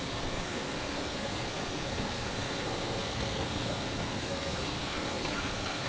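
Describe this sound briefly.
Steady machinery noise with a constant mid-pitched hum running through it.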